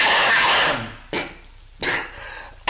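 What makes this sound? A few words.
cough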